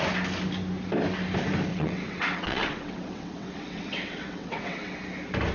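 Kitchen knocks and clunks as an ice cream tub is put back in the freezer and the door is shut, the sharpest thud a little past two and a half seconds in. Near the end a plastic jug of milk is set down on the countertop with a dull thump, over a steady low hum.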